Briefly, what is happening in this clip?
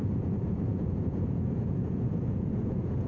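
Steady in-flight cabin noise of an Airbus A320-family jet airliner: engine and airflow noise heard from a window seat as a continuous low rumble.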